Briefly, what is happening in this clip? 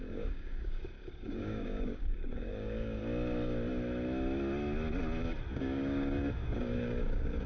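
Dirt bike engine under way, revving up and dropping back again and again as the throttle is opened and closed, with short lulls between pulls.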